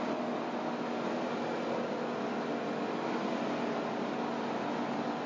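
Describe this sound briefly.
A waste PE/PP plastic film crushing and washing line running: its electric motors, conveyors and screw loader give a loud, steady mechanical drone with several steady hum tones.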